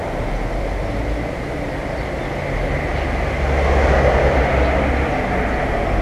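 Outdoor daytime ambience: a steady rumble of distant traffic that swells about three and a half seconds in, then eases.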